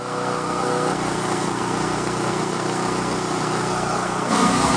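Portable generator engine running steadily at idle, a continuous even hum; its tone shifts slightly about four and a half seconds in.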